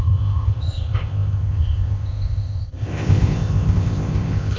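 Steady low outdoor rumble, like street traffic or wind on the microphone, with a few faint short high tones. The sound drops out briefly about three seconds in and comes back louder.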